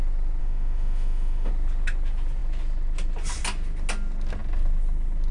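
Scania OmniExpress coach's diesel engine idling in the cab. The front door closes with a hiss of air about three seconds in, then knocks and a sharp click near the end.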